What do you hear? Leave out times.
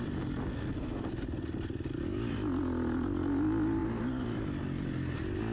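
GasGas EX 250F four-stroke single-cylinder dirt bike engine heard close up from the handlebar, its pitch rising and falling continuously as the throttle is opened and closed along a trail.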